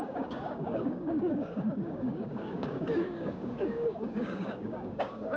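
Several men talking over one another and laughing, with chuckles and snickers through the babble.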